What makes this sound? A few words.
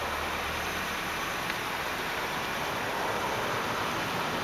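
car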